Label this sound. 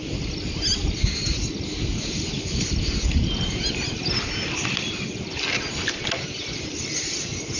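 outdoor ambience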